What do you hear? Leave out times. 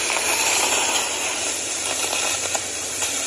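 Oxy-fuel cutting torch hissing steadily as its flame cuts through steel plate, with crackling from the sparks and molten slag.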